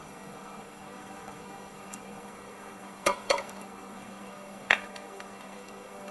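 Stainless steel saucepan and wooden spoon knocking sharply against a ceramic bowl three times, two knocks close together and a third about a second and a half later, as ratatouille is scraped out of the pan. A steady hiss runs underneath.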